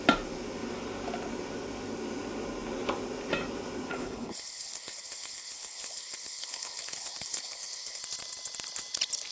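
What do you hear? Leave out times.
A metal spoon clinking against a pot and a stainless steel bowl as boiled gnocchi are lifted out of the water.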